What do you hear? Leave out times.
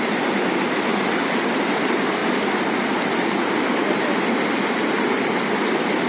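River water rushing and churning over a rock shelf in white-water rapids: a loud, steady rush.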